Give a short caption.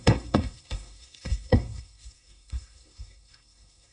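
Sliced onions frying in a nonstick pan, stirred and turned with a plastic slotted spatula.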